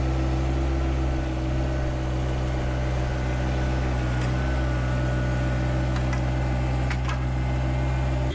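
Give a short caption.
Yanmar compact tractor's diesel engine running steadily while its front loader works a dirt pile.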